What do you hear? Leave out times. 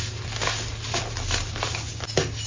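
Hands crushing and crumbling pressed baking soda blocks: a continuous dry, powdery crunching and crackling, with a few sharper snaps as chunks break apart. A steady low hum runs underneath.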